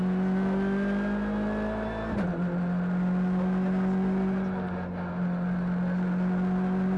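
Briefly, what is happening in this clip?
Rally car engine heard from inside the cabin, driven hard at high revs. The pitch keeps dropping sharply and climbing back as the driver shifts gear and lifts.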